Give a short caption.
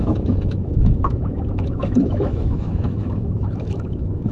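Steady low rumble aboard a small fishing boat at sea.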